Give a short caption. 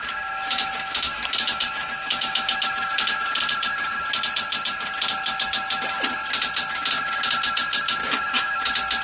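Radio-teletype teleprinter printing a received message: rapid bursts of typing clicks with short pauses between them, over steady high tones.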